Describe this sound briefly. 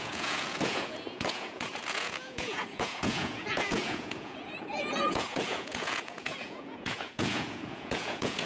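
Consumer fireworks fired from the ground in rapid succession: repeated launch bangs and crackling bursts overhead, with no let-up. Several louder single reports stand out among them.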